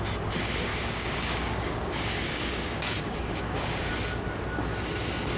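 Wet sponge dabbed against a hot metal spoon mould full of freshly cast pewter, sizzling in several short spurts as the water flashes to steam. The mould is being cooled where the molten pewter tends to leak out.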